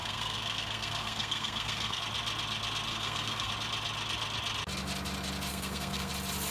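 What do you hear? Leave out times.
Engine-driven circle sawmill running with its newly fitted blade spinning free.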